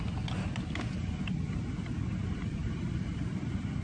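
Wind buffeting the microphone: a steady low rumble, with a few short sharp clicks in the first second and a half.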